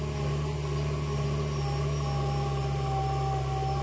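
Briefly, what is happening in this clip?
JCB 3DX backhoe loader's diesel engine running steadily at close range, with a steady whine above the engine hum.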